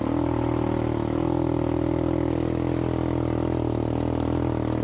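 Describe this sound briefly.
ATV engine running at a steady pitch under way, its revs barely changing.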